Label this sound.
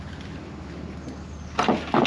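metal parts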